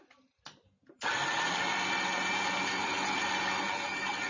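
Electric mixer grinder running at speed, its stainless steel jar grinding coriander, peanuts, chillies and a little water into a chutney paste, with a steady motor noise and a faint high whine. It starts abruptly about a second in, after a few light knocks as the jar is set in place.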